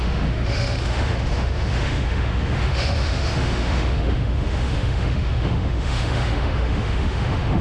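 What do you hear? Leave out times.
Boat engine running at a steady low hum while trolling, with wind buffeting the microphone and water rushing past the hull in recurring surges.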